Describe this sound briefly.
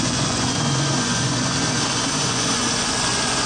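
Cordless drill running steadily with a 7/32 inch bit, boring out a pilot hole through a metal ruler into the wood beneath.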